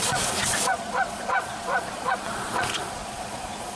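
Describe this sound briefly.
A goose honking in flight.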